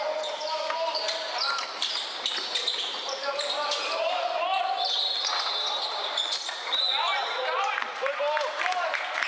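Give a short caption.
Indoor basketball game: a basketball bouncing on a wooden court among indistinct shouting from players and spectators, echoing in a large hall.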